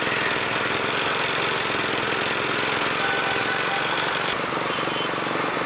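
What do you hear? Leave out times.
Sugarcane juice crusher running, its geared steel rollers rattling steadily while crushing cane.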